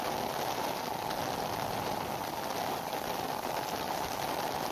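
Heavy downpour of rain falling steadily.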